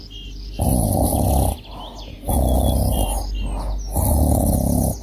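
A man snoring: three loud snores, each about a second long, coming roughly every second and a half. Faint bird chirps sound in the gaps between them.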